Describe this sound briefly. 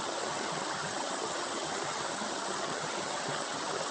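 Steady high-pitched insect chorus of the rainforest, swelling and dipping a little, over an even rushing hiss.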